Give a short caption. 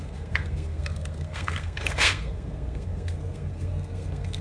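Hands unwrapping a foil-wrapped stock cube, crumbling it over whole tilapia and rubbing it into the fish: scattered crinkles, crackles and light clicks, over a steady low background hum.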